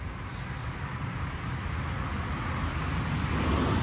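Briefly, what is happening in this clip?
Road traffic: a vehicle passes.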